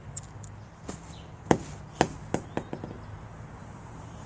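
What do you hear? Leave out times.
Sharp knocks.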